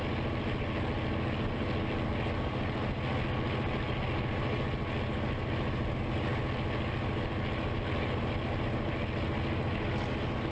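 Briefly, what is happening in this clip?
EMD 567 diesel engine of a New Zealand Railways Da class (EMD G12) locomotive running steadily under power, heard close up from on board.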